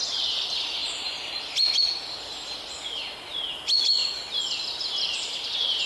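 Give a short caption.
Small birds chirping.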